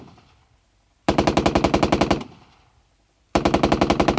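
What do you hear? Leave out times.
7.62mm tank machine gun firing in bursts, recorded from outside the tank.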